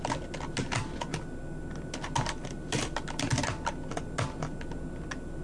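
Typing on a computer keyboard: irregular key clicks, some single and some in quick runs.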